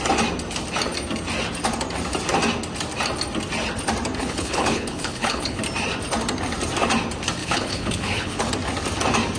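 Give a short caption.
Automatic two-pin power cord plug assembly machine running: a continuous rapid clatter of mechanical clicks and knocks over a steady low hum.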